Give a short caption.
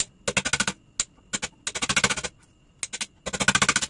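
Small ball-peen hammer rapidly tapping a wood chisel as it chops a notch into a jati belanda (pallet pine) batten.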